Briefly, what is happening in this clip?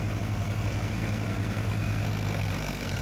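Powertrac Euro 50 tractor's three-cylinder diesel engine running hard under heavy load, straining to pull a trolley heavily loaded with sugarcane.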